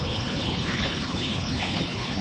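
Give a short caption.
Steady outdoor background noise with many faint bird chirps scattered throughout.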